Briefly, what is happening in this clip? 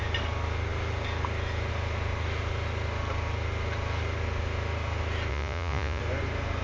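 A steady low hum under a constant hiss, unchanging throughout.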